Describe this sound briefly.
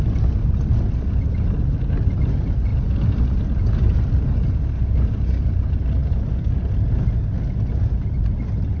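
Steady low rumble of a car driving, heard from inside the cabin: engine and road noise.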